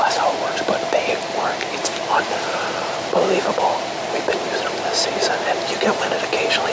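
A man whispering in short phrases.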